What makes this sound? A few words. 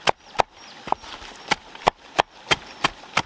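knife chopping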